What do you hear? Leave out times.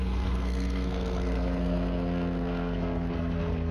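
Propeller-driven aerobatic light aircraft flying a smoke-trailing display, its piston engine droning steadily with a heavy low rumble.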